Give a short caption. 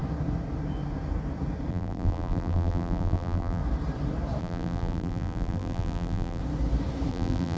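Steady low rumble of city traffic heard from inside a parked car.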